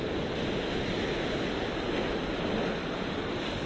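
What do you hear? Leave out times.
Steady surf breaking and washing over rocks, with wind rumbling on the microphone.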